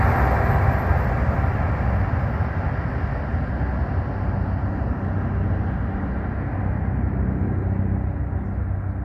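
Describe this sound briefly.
Jakarta–Bandung high-speed electric multiple unit (KCIC400AF) running past and away.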